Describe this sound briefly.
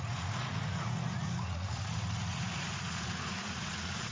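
Demolition derby cars' engines running and revving hard, their pitch rising and falling again and again over a steady loud din of exhaust noise.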